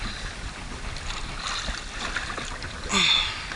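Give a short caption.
Wind buffeting the microphone and water against a small outrigger boat on open sea, a steady low rumble.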